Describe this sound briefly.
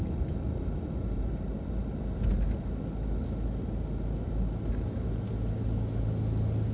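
Automatic tunnel car wash heard from inside the car: a low rumble.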